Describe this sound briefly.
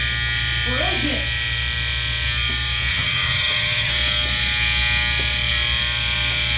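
A steady electrical buzz made up of several constant tones, with a low hum underneath, unchanging throughout.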